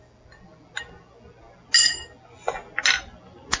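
Metal bar spoon clinking against a coupe glass while stirring a cocktail: a few separate clinks with a short, bright ring, the loudest about two seconds in.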